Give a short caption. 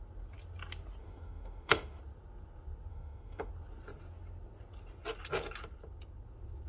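Scattered clicks, taps and short scrapes of tools and small plastic parts being handled while a Bluetooth speaker is taken apart, with a few sharper clicks standing out. A low steady hum runs underneath.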